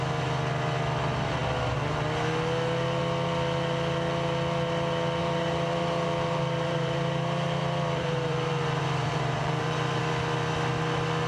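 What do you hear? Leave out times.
Snowmobile engine running steadily at cruising speed, heard from on board along with track and wind noise.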